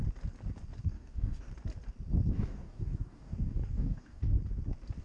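Mountain bike descending a dirt singletrack at speed, heard from a helmet-mounted camera: a rumbling of tyres and frame over the rough ground, broken by irregular thumps as the bike hits bumps.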